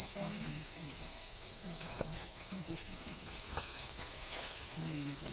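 Steady high-pitched insect chorus droning without a break, with faint voices murmuring underneath.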